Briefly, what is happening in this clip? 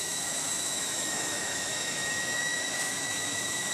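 Battery-powered radio-controlled coaxial helicopter with an AH-64 Apache body in flight: its electric motors give a steady high whine with one unchanging tone over the whir of the twin rotors. The battery is not fully charged, so it flies weakly, close to the floor.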